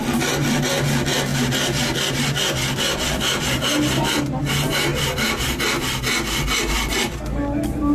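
Handsaw cutting through a wooden plank with quick, even strokes, about four a second, with a short break midway. The strokes stop about seven seconds in as the piece is cut off.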